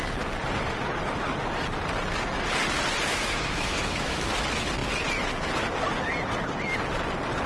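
Wind rushing over the microphone together with a wooden roller coaster train running fast over its wooden track, loud and steady. A few faint, short high squeals sound in the second half.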